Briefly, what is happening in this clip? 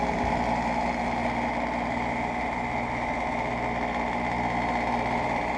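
Payne heat pump outdoor unit running: a steady hum from the condenser fan and compressor.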